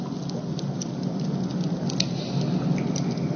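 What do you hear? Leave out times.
Designed ambient background soundscape.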